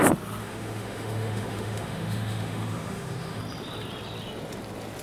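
Steady low rumble of riding noise from a camera carried on a moving bicycle, with one sharp knock shortly after the start.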